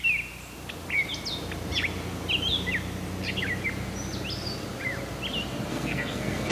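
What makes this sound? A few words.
birds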